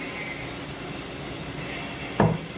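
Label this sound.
knock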